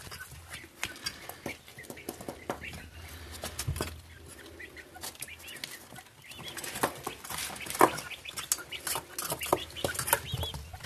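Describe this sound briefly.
Three-week-old Japanese quail chicks in a brooder, calling with soft chirps among many short sharp clicks of pecking and scratching.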